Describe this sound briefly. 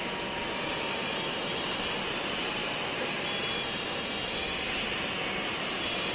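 Boeing 737 jet engines spooling down after shutdown.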